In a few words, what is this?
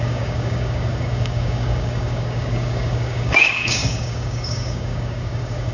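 baseball bat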